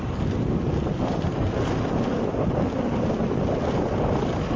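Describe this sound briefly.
Heavy wind buffeting on a phone's microphone while riding a two-wheeler along a road, with the rumble of the ride underneath.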